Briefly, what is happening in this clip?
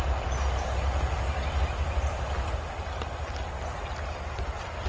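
Shallow river rushing over rocks, a steady splashing hiss, over a steady low rumble, with a few faint clicks.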